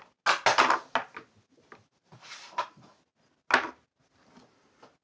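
Handling knocks and clicks of a tin can of Grizzly dipping tobacco close to the microphone: a quick cluster of sharp knocks about a second in, then a single sharp click near four seconds.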